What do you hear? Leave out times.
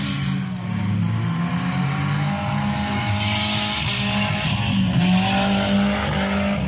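Several demolition derby cars' engines running hard together, revving up and dropping back again and again so that their pitches rise and fall over one another.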